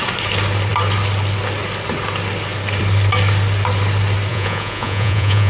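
Wooden spatula stirring beef tripe curry with green peppers in a frying pan, the sauce sizzling steadily, with a few sharp knocks of the spatula against the pan about a half and three seconds in. A steady low hum runs underneath.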